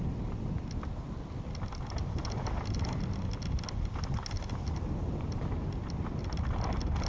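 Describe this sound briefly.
Mountain bike descending a bumpy dirt trail: wind buffeting the microphone with a low rumble, over a constant rattle and knocking of the bike and tyres across the rough ground.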